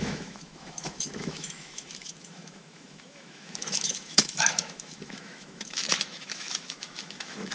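Metal climbing gear clinking and scraping: ice axe and crampons knocking and scraping on frozen, rime-covered rock, with the axe leash's carabiner jangling. Quiet at first, then a run of sharp clicks and scrapes from about three and a half seconds in, and a low rumble on the microphone near the end.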